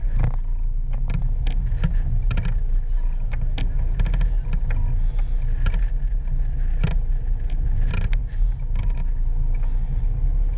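Steady low rumble of the sport-fishing boat's engines and wind on the microphone, with scattered short clicks and knocks.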